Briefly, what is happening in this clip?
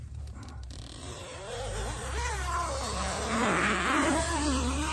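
Door zipper of a US military Improved Combat Shelter being pulled open from inside in one long, uneven pull.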